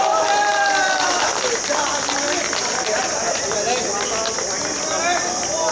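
Men's voices shouting on an outdoor football pitch, loudest for the first couple of seconds and again briefly near the end, over a steady high-pitched insect chorus.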